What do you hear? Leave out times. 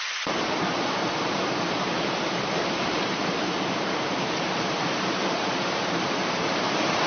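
Hurricane wind and driving rain, a dense, steady rushing noise.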